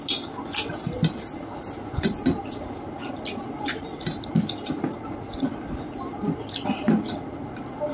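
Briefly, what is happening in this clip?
Close-miked mealtime eating sounds: wet chewing and mouth smacks with fingers squishing rice and curry. The result is an irregular run of short, sharp clicks and pops over a faint steady hum.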